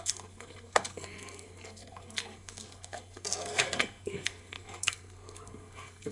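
Close-miked eating mouth sounds: lip smacks and finger licking, scattered short wet clicks clustered around the middle. Near the start, a small plastic sauce cup clicks as it is handled and set down. A faint steady low hum runs underneath.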